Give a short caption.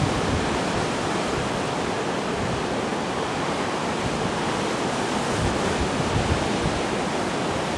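Steady wash of sea surf, with wind on the microphone.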